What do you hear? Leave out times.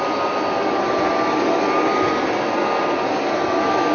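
Late-1980s Kirby Heritage II upright vacuum motor running steadily while driving its Rug Renovator carpet-shampoo attachment. It gives an even, loud whine whose pitch wavers slightly up and down.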